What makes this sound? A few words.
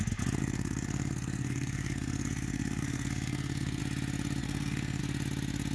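motorcycle engine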